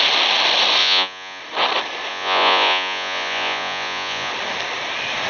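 Wind noise on the microphone of a paraglider in flight. It is loud for about the first second, surges again briefly around two and three seconds in, then settles to a steadier, quieter hiss.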